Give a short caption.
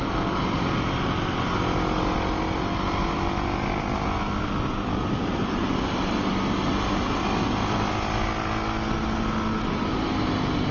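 Husqvarna 701 Supermoto's single-cylinder four-stroke engine running under way, its pitch rising and falling again and again as the bike accelerates, shifts and backs off.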